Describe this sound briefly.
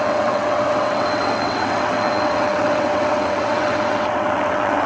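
Canister vacuum cleaner switched on.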